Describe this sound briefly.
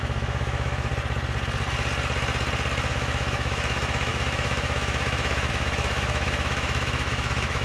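Predator gasoline engine on a Harbor Freight portable sawmill running steadily at idle.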